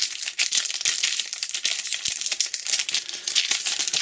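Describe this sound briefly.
Foil wrapper of a Topps Premier Club trading card pack crinkling continuously as hands work it open.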